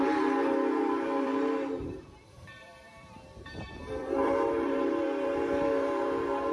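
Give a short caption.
Steam locomotive No. 3025 working.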